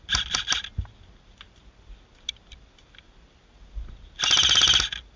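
Airsoft rifle firing in rapid full-auto bursts: a short burst about half a second in, a longer burst about four and a half seconds in and another short one near the end, with a few faint single clicks between.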